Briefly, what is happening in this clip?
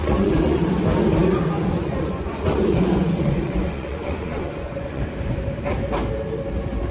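A maroon Nose Electric Railway 1700-series electric train running past along a station platform, its wheels clacking over the rail joints car after car over a steady motor hum.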